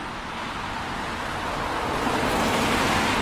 Soundscapes > Urban
VEHBy Cars and busses passing on rain-soaked asphalt, intersection in Karlskrona, Sweden
Recorded 14:16 09/05/25 The road is quite wet even though it’s not raining as much. It’s a normal town street with apartment buildings on either side. To the right is the four-way intersection but cars mostly pass from the right or left across it. The buses are especially loud. Very little other noise, sometimes pedestrians or a bicyclist. Zoom H5 recorder, track length cut otherwise unedited.
Passing, Driving, Vehicles, Soaked, People, Sweden, Busses, Karlskrona, Rain, Asphalt, Road, Wet, Field-Recording, Town, Cars, Daytime, Street